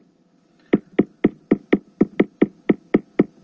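Rapid clicking at a computer: two clicks, a short pause, then a steady run of about a dozen clicks at roughly four a second.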